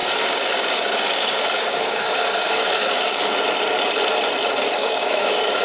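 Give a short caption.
Einhell BT-BD 401 bench drill press running unloaded.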